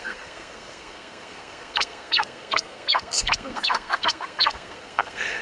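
A quick run of about ten high chirps, each sliding steeply downward in pitch. They start about two seconds in and stop shortly before the speech resumes, over a faint steady background hiss.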